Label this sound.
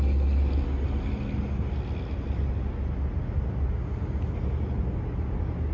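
diesel locomotive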